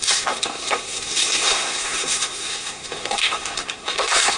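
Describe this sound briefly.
A factory-sealed trading-card box being opened by hand: crinkling plastic wrap and rustling cardboard, with scattered sharp crackles.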